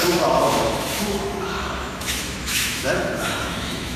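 Indistinct men's voices talking, with no other clear sound.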